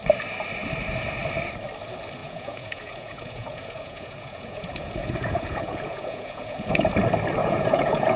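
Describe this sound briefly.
A scuba diver's regulator breathing underwater.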